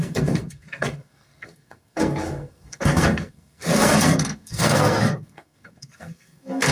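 A baking tray being put into an oven: several short scraping and sliding noises as the oven door and tray are handled, with a louder knock near the end.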